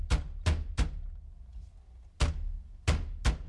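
Palms pounding on the rim of a Honda Civic steering wheel, a series of sharp thumps: four about three a second, a pause of over a second, then four more. The wheel is being knocked loose from the steering column, with its centre nut backed out but left on.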